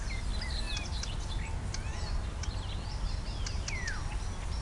wetlands near Bargedzino village - wetlands ambience
ambience at the wetlands and peatbogs near Bargedzino village. (roland r-07)